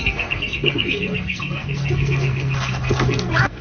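A bird's high trill runs steadily, with a low steady hum joining about half a second in; both cut off suddenly shortly before the end.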